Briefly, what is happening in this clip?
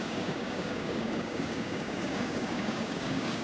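Container freight wagons rolling past at steady speed: a continuous heavy rumble from the wheels on the rails, with the clickety-clack of the wheels over the rail joints.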